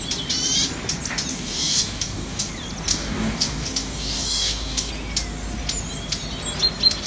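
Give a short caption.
Small songbirds chirping and twittering faintly in many short, repeated calls, over a low steady background hum.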